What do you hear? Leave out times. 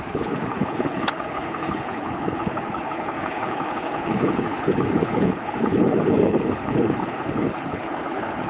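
Steady hum of vehicle engines and traffic.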